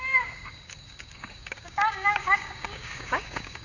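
Brief high-pitched vocal sounds, one just after the start and a wavering one about two seconds in, over faint knocks of a hand hoe digging into soil.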